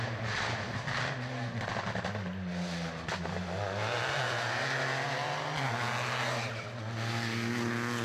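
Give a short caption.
Rally cars at full throttle passing on a stage, a Citroën C3 and an Opel Corsa among them. Their engines rev up and drop back sharply at each gear change, again and again.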